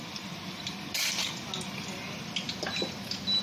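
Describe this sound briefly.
Kitchen utensils clicking and clinking against a plate and pan.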